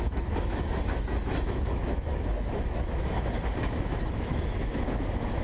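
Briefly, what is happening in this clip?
Freight cars of a long train rolling past on steel rails: a steady, unbroken rumble and rattle of wheels on the track, with some clickety-clack.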